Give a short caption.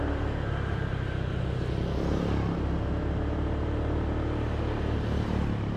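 Motorbike engine running steadily while riding along a paved road, heard from the rider's seat with road and wind noise.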